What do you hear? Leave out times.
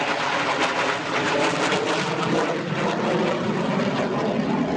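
Twin-engine roar of a Blue Angels F/A-18 Super Hornet jet flying past, loud and steady with a ragged crackle.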